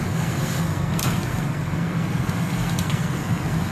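Steady low hum of background room noise, with one faint click about a second in.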